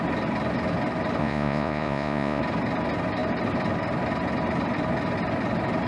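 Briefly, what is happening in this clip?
Scania K270 city bus's diesel engine idling with a steady, unchanging hum.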